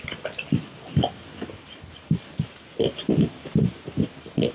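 Eurasian brown bear chewing and crunching food at close range: an irregular run of dull thuds and crunches that comes thicker and louder in the last two seconds.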